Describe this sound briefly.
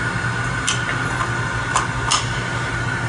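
Steady low hum of a car engine idling.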